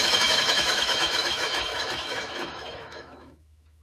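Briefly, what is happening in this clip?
Homemade oval compressed-air motor, two combined cylinder-valve units driving a rotor inside a steel oval ring, running with a fast, even clatter.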